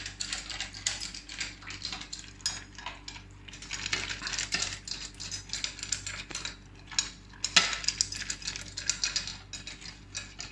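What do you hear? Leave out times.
A dog eating dry kibble fast from a stainless-steel bowl: constant crunching, with the kibble clinking and rattling against the metal.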